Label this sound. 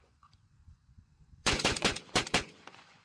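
shotgun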